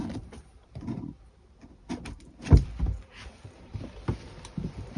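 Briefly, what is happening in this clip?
Cardboard boxes and packaging rustling and knocking as a cat pushes about among them.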